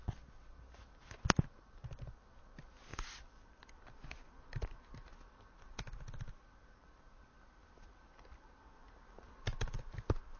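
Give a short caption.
Typing on a computer keyboard: irregular clicks and taps, with a few soft low thumps in between.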